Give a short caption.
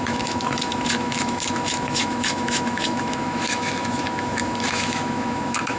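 Scattered small clicks and taps of a Nokia N8 phone's casing and parts being handled and turned over in the fingers, over a faint steady high tone.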